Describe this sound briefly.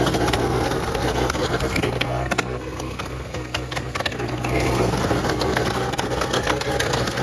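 Yamaha R15 M's 155 cc single-cylinder engine revved hard through an aftermarket slip-on exhaust, with sharp pops and crackles of backfire: flame shoots from the silencer tip. Quick blips up and down open the stretch.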